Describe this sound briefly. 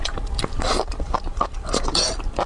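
Close-miked eating: strands of enoki mushroom in spicy red sauce slurped up and chewed, with wet smacking and clicking mouth noises.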